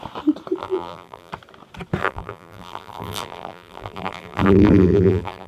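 Cardboard packaging of a Pokémon card box crinkling and tearing as fingers pick and pull at it, with small crackles and clicks throughout. About four seconds in, a person's voice holds one steady note for under a second, the loudest sound here.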